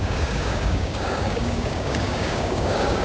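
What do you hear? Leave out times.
Wind buffeting the microphone, with a low rumble, over the steady wash of small wind-driven waves lapping at a rocky reservoir shore.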